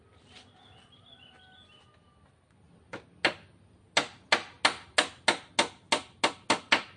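Hammer blows nailing a wooden plank to a bamboo post: two blows, then a steady run of about ten more at roughly three a second.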